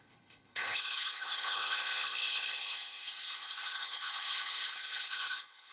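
Makita XGT 40V CS002G cordless cold-cut metal circular saw cutting through 5 mm thick steel angle iron. The cut starts about a second in and runs loud, steady and high-pitched, then stops near the end and the motor begins to wind down with a falling pitch.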